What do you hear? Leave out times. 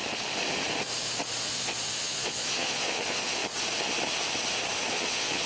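Air carbon arc gouging: a loud, steady blast of compressed air through the carbon-rod torch, with the arc crackling, as it blows molten weld metal and slag out of an old weld seam in steel plate.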